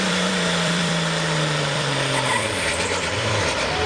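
Turbocharged diesel pulling tractor at high revs at the start of a pull, a high turbo whine above the engine note. About two and a half seconds in, the engine note and the whine both drop in pitch.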